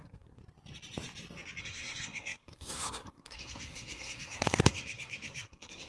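Domestic cat giving a short, pulsing meow about four seconds in, amid light scuffing and rustling.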